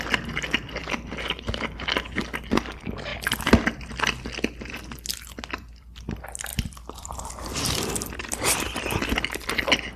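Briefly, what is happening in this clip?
Close-miked eating of a sauce-glazed roasted chicken leg: wet chewing and lip smacking with many small sticky clicks. The mouth sounds come in quick runs.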